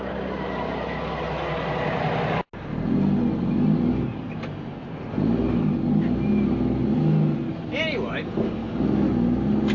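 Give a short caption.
Mack semi-truck's diesel engine heard from the cab while under way, its note changing in steps a few times before it settles into a steady run at road speed.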